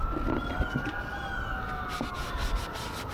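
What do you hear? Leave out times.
A siren wailing slowly up and down in the distance, over the soft scrubbing of a rag wiping an oily metal spacer plate.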